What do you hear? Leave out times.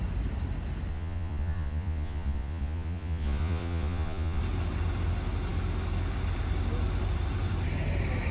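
Fire engines running at the scene: a steady low engine drone that shifts abruptly a few times, with voices in the background.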